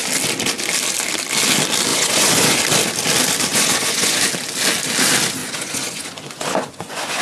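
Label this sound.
plastic packaging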